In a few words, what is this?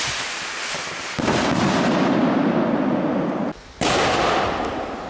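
fireworks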